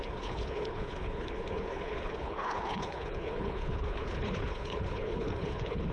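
Mid-drive electric bike rolling over cracked asphalt: wind rushing over the microphone and tyre rumble, under a steady hum. A short squeak about two and a half seconds in.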